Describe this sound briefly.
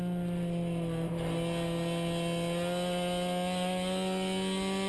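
Race car engine heard from inside the cockpit, running hard and steady at high revs. Its note swells and eases in a repeating cycle.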